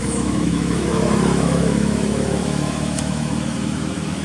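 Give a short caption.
A motor vehicle's engine running.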